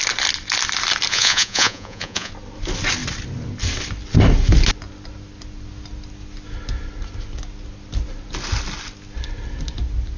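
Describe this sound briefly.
Hands fitting new carbon brush units into a mobility scooter's DC motor.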